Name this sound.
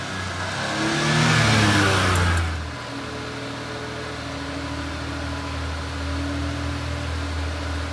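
truck engine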